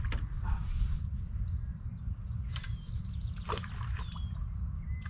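Birds calling at the river's edge, a high thin steady trill with short falling chirps, over a low wind rumble on the microphone. Water splashes and sloshes briefly at the start, and a single sharp click comes near the middle.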